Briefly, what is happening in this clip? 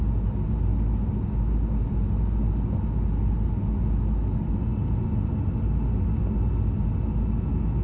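Steady cabin noise of a Boeing 737-800 on final approach, heard inside the cabin just behind the wing: the continuous low rumble of airflow and its CFM56-7B engines at low descent power, with a faint constant hum above it.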